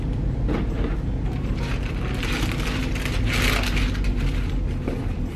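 Packaging and wrapping rustling and crinkling as a new handbag is handled out of its box, with a couple of light knocks near the start and the rustling loudest in the middle.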